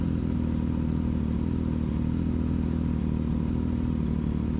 Sound effects > Other mechanisms, engines, machines
clip prätkä (10)
Description (Motorcycle) "Motorcycle Idling: distinctive clicking of desmodromic valves, moving pistons, rhythmic thumping exhaust. High-detail engine textures recorded from close proximity. Captured with a GoPro Hero 4 on the track at Alastaro. The motorcycle recorded was a Ducati Supersport 2019."